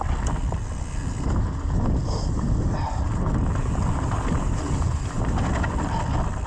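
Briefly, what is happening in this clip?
Mountain bike descending a dirt trail: wind rumbling on the microphone, tyres running over dirt and the bike rattling over bumps.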